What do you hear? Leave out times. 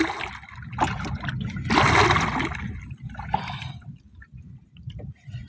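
Sea water lapping, sloshing and splashing against the side of a small outrigger boat in irregular washes, with low rumbling at times.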